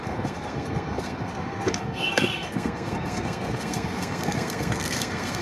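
Steady background noise of a busy shop, a low even hum with traffic-like rumble, with one brief faint high sound about two and a half seconds in.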